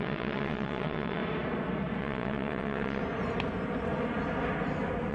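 Boeing 767-300's twin jet engines at takeoff power as the airliner climbs out: a loud, steady rumble with a layer of steady whining tones.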